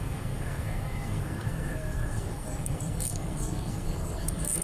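Outdoor ambience: small birds chirping faintly over a low steady rumble, with two sharp high chirps about three and four and a half seconds in.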